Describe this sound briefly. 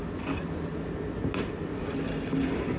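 A low steady hum with a few faint clicks and knocks of handling.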